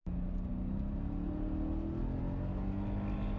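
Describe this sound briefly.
BMW M3 E90's V8 engine heard from inside the cabin, revving up and down repeatedly as the car is driven hard.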